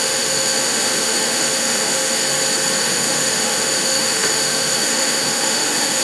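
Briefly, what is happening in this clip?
Steady hiss with a faint electrical hum and thin whine tones.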